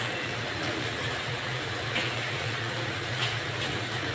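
Steady low hum and hiss of room noise, with a few faint rustles of paper sheets as test papers are collected and handled.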